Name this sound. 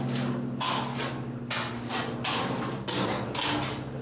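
footsteps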